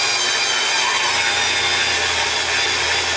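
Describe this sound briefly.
Dremel rotary tool at its lowest setting, a small bit grinding plastic from the side of an action figure's chest.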